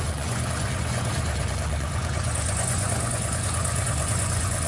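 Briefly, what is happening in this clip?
Hot-rod car engines at a drag strip: a long stretch of loud, steady engine running.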